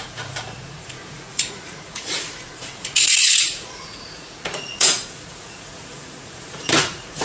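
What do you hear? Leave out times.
Scattered light metallic clicks and clinks.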